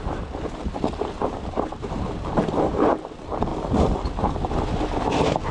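Wind buffeting the microphone over a steady rumble, with dense irregular clattering throughout.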